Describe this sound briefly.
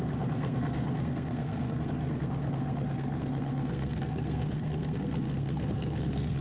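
Carbureted Ford 302 small-block V8 idling steadily on an engine stand while its idle and ignition timing are being tuned.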